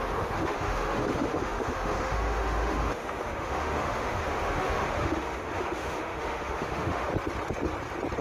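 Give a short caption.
Heavy farm tractor engines running steadily under load.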